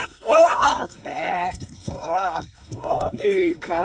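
A man's voice making several drawn-out vocal sounds with a quick, quavering wobble in pitch, separated by short pauses.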